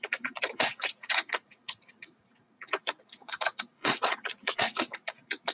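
Typing on a computer keyboard: rapid, irregular keystrokes in runs, with a brief lull around two to three seconds in.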